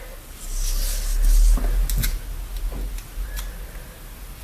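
Paper rustling and sliding on a desk as planner pages are moved and turned, loudest about one and a half seconds in. A few light clicks and taps follow as fingers handle a small paper sticker.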